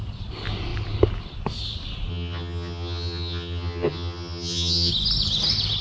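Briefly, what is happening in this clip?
Wild birds chirping and singing in the surrounding trees over a low, steady outdoor rumble, with a few brief sharp clicks.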